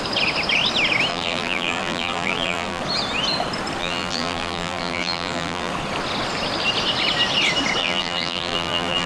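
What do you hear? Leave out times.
Songbirds chirping and trilling over the steady rush of a stream.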